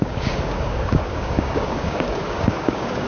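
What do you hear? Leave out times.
Water wash around a drifting small fishing boat.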